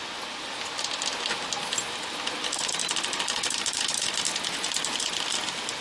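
A rapid run of small clicks and rattles from hand work refitting parts in a car's engine bay. It starts about half a second in, is densest between about two and a half and five and a half seconds in, then stops.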